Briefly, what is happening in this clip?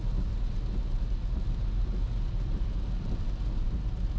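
Steady road noise inside a car driving on a wet highway in the rain: engine and tyres on the wet road, a low rumble with a hiss over it.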